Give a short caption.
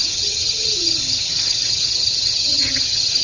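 Insects, crickets, chirring steadily in a fast pulsing trill.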